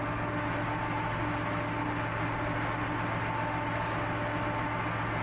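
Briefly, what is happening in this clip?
A ship's engine and machinery running with a steady drone: a low hum with several steady higher tones riding above it.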